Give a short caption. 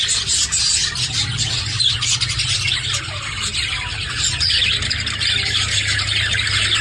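A flock of caged budgerigars chattering and chirping all at once, a steady stream of many overlapping high twittering calls.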